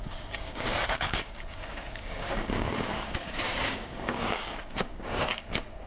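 Freezer frost being bitten and chewed close to a clip-on microphone: a dense run of crunching and crackling.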